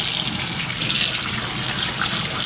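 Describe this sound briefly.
Water from a kitchen tap running steadily onto canned chickpeas in a plastic colander and splashing into a stainless steel sink, rinsing the beans.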